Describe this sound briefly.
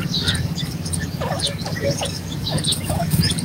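Francolin chicks peeping: many faint, short, high chirps, scattered and overlapping, over a low steady background hum.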